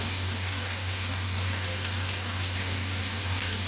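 Minced garlic and red onion sizzling in melted butter in a stainless steel pot, with scattered small pops and crackles as a wooden spoon stirs them. The spoon knocks lightly against the pot just after the start.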